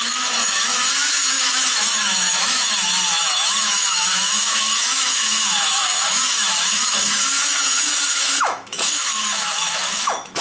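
Die grinder with a carbide burr running at speed, cutting into the roof of an aluminum cylinder head's exhaust port, its whine rising and sagging in pitch as the burr bites. It cuts out briefly twice, about eight and ten seconds in, and spins back up each time.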